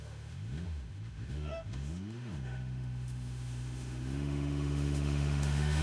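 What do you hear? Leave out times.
The air-cooled four-cylinder petrol engine of a 1974 Steyr-Puch Pinzgauer 710M working hard as the truck climbs a steep incline. The revs dip and swell.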